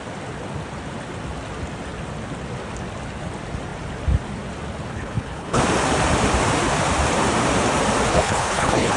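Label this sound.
stream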